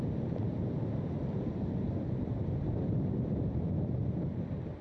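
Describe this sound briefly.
Hurricane-force wind buffeting the microphone, a loud, rough low rumble with gusts.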